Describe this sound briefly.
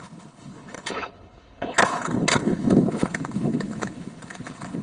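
Skateboard wheels rumbling over rough stamped concrete, with sharp clacks of the board hitting the ground.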